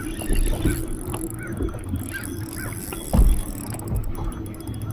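Lake water lapping against the hull of a fishing boat, with irregular low bumps and one louder thump about three seconds in.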